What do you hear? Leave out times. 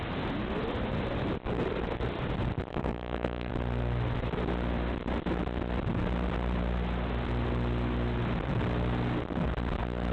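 FPV quadcopter's brushless motors and propellers heard through its onboard camera microphone over the analog video link: a loud buzzing whine whose pitch rises and falls as the throttle changes, over steady hiss.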